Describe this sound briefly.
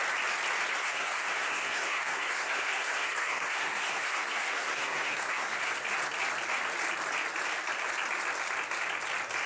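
An audience in a hall applauding steadily after a speech.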